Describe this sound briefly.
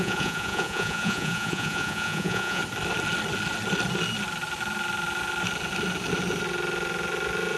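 M3D Micro 3D printer's stepper motors running during a print.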